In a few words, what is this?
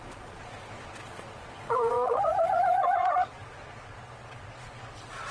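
chicken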